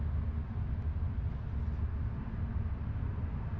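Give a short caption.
Hitachi refrigerator compressor running with a steady low hum. It has started again after its overload protector saved it from being plugged into the wrong voltage.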